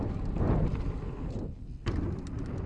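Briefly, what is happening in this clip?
Mountain bike rolling fast downhill over a loose gravel and dirt trail: steady tyre rumble and chatter from the bike, with wind buffeting the helmet-mounted camera microphone.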